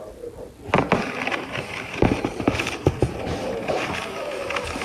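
A few sharp, light knocks and clicks over faint background noise. Two come close together about a second in, and the loudest comes just after two seconds.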